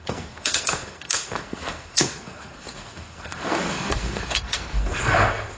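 Handling noises as a light is picked up and brought under a truck's dash: several sharp clicks and knocks, two of them close together about half a second in, then rustling and shuffling about three and a half seconds in.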